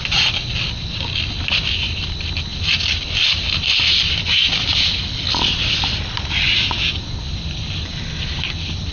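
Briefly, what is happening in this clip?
A knife cutting through a bull shark's tail on concrete, heard as short, irregular scraping strokes in clusters. Crickets trill steadily in the background, with a low hum underneath.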